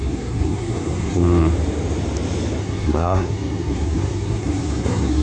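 Steady low background rumble, with two brief snatches of a voice about one and a half and three seconds in.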